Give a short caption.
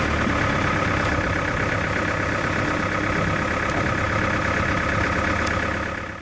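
Modernized DR1A(M) diesel train (MTU 8V396 diesel engine, Voith hydraulic transmission) pulling away, with a low engine hum and a steady whining hum above it that resembles electric traction motors.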